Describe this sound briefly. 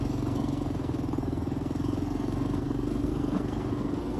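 An engine running steadily at a constant speed, a droning hum that holds one pitch throughout.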